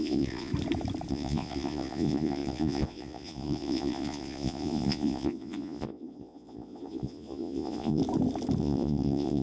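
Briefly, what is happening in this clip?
Muffled underwater rushing and bubbling picked up by a camera held under water on a reef, with many sharp clicks scattered through it. The sound drops away briefly a few times.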